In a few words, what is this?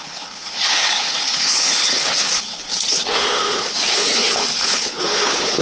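breathing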